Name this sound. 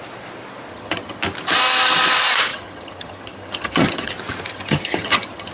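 cordless drill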